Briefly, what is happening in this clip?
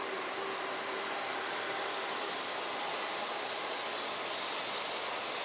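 N700-series Shinkansen train running along the platform track.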